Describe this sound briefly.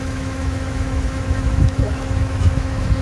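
Steady machine hum with a constant tone over a low rumble.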